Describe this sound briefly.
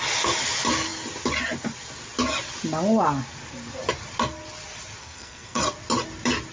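Vegetables sizzling as they stir-fry in a pan, with a metal spatula repeatedly scraping and knocking against the pan as they are tossed.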